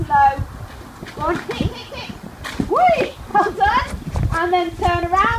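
Hoofbeats of a pony ridden away at pace, with a raised voice calling out several times over them.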